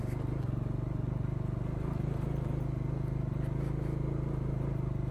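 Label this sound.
motorcycle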